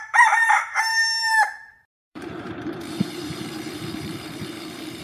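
A rooster crowing one cock-a-doodle-doo: two short notes, then a long held note that fades out about two seconds in. After a short pause, a steady low background noise takes over.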